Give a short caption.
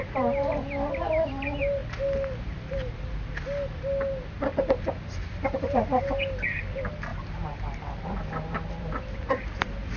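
Chickens clucking.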